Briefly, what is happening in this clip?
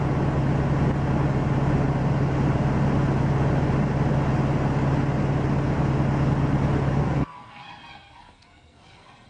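Loud, steady engine and cabin noise of a light aircraft in flight, a low drone with a steady hum.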